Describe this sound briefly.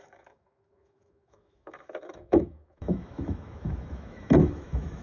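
Cordless driver sinking three wood screws through charred softwood floorboards into the joists.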